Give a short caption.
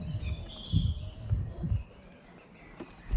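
Woodland birds chirping and singing over the low rumble and wind buffeting of an electric unicycle ride along a bumpy dirt trail.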